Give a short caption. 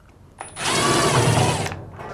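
Cordless drill-driver with a Phillips bit backing out two screws.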